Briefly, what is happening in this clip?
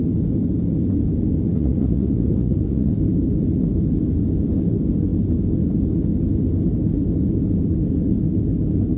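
Steady low rumble of a Boeing 737's jet engines and airflow, heard inside the passenger cabin during the climb-out just after takeoff.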